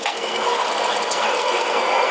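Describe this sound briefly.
Stick (arc) welding on a steel truck rim.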